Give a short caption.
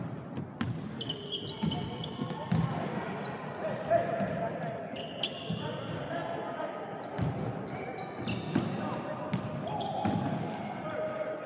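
Basketball dribbled on a wooden gym floor, with repeated thuds, among short high sneaker squeaks and the voices of players and spectators in the hall.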